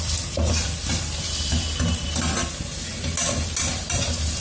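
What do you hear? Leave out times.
Perforated metal spatula scraping and clacking against the sides of a metal pot, stirring diced capsicum and carrot frying in oil, with a sizzle underneath.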